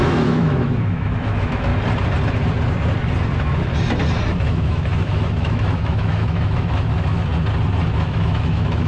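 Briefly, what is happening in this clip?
Drift car's engine revving up and down hard.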